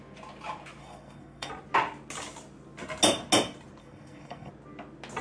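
Stainless steel mixing bowl knocked and rattled by a baby playing with it, a plastic spatula and a plastic lid clattering against the metal. Several irregular clanks with a metallic ring, the loudest about one and a half seconds in and a quick pair about three seconds in.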